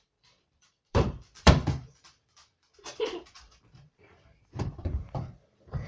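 A water bottle hitting a wooden table: two sharp thuds about half a second apart a little over half a second in, then a few more knocks near the end.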